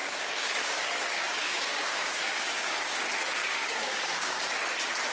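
A large audience of schoolchildren and adults applauding steadily.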